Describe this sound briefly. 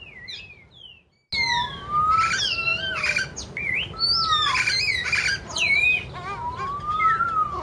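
Songbirds singing.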